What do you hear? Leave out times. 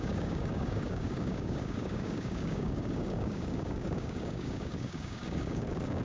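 Ford tractor's engine running steadily under load as it pulls a two-furrow mouldboard plough through the soil.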